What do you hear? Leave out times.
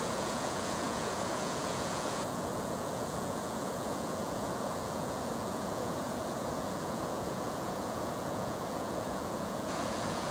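Small waterfalls and a shallow stream cascading over rocks, making a steady rush of water.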